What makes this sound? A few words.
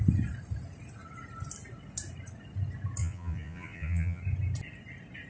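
ambience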